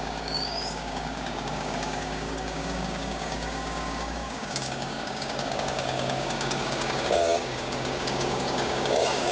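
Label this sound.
chainsaw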